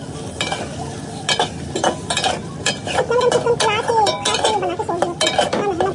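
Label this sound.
stirring ladle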